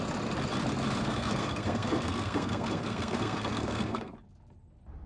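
Anchor chain running out over a ship's deck windlass as the anchor is let go: a loud, fast, continuous rattle of steel links that stops suddenly about three and a half seconds in. A much quieter steady low hum follows near the end.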